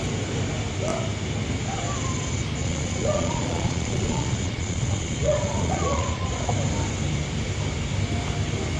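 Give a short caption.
Crickets trilling steadily in a high, continuous chirr that briefly drops out now and then.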